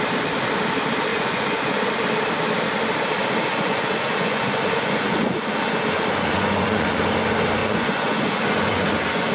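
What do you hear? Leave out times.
Caterpillar C18 six-cylinder diesel engine of a Challenger MT965C 4WD tractor running, with a steady high whine over the engine note.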